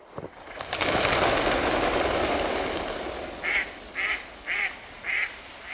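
A flock of mallards taking off together: a sudden loud rush of many wingbeats about half a second in that fades over a couple of seconds, then a run of about five quacks, each fainter than the last.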